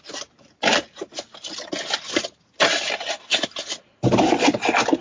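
Paper banknotes rustling and flicking in short, irregular crackles as a stack of dollar bills is handled and counted.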